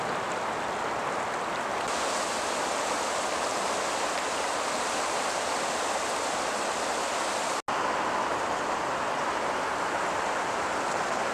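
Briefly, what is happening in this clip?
Steady rush of the Grand River's water churning through shallow rapids.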